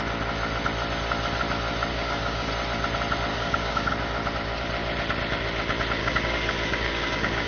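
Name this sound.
engine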